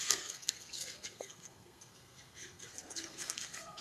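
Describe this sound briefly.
Sheet of paper being handled, folded and creased by hand into a paper airplane.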